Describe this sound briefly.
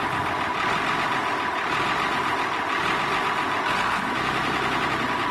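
Ford 8000 tractor's six-cylinder diesel engine running steadily at low speed.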